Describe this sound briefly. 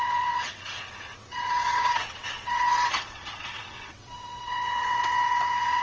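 Electric drive motor and gearbox of a radio-controlled pickup truck running in five short bursts, each a steady high-pitched whine over gear noise. The last burst is the longest.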